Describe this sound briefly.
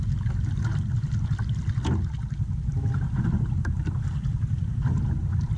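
Small outrigger fishing boat's engine running at idle: a steady low drone that holds unchanged throughout.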